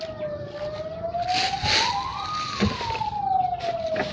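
A siren wailing, its pitch sliding slowly down, up over about two seconds, and down again. A couple of sharp knocks sound about three seconds in and near the end.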